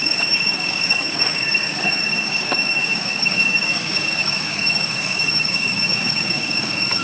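Cicadas droning steadily at a high pitch, one unbroken shrill tone with fainter higher overtones over a hiss.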